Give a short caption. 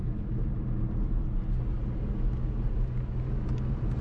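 Steady engine and tyre rumble of a car driving on a highway, heard from inside the cabin.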